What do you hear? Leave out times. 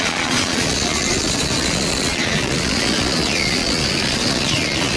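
Outdoor ambience.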